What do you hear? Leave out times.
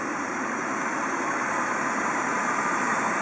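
Steady rushing noise.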